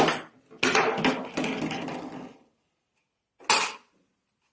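A clatter of rattling knocks lasting a couple of seconds, then one sharp knock about three and a half seconds in and two faint low taps near the end.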